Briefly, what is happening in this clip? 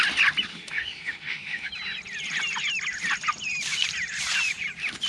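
A flock of four-week-old meat chicks peeping without pause in a dense chorus of short, high chirps, upset because they are waiting for their morning feed. A few knocks and dull thuds of plastic buckets being handled come through now and then.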